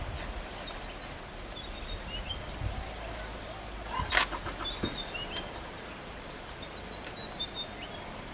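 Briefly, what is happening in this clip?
Outdoor ambience with a steady background hiss and faint bird chirps, broken by three sharp clicks or knocks.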